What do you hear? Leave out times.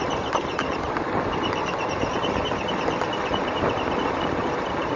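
Motorbike engine running with road and wind noise as it rides along. A high, rapidly pulsing buzz above it starts and stops several times.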